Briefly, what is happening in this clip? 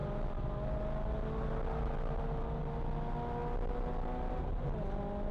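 2022 Toyota GR86's flat-four engine, fitted with an aftermarket JDL header, pulling hard under full throttle on a race lap. Its pitch climbs several times, breaking at gear changes.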